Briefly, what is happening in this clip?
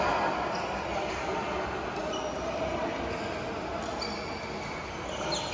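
Badminton play: rackets striking the shuttlecock with sharp clicks, and short high squeaks of court shoes on the mat, some sliding in pitch, over the murmur of players' voices around the hall.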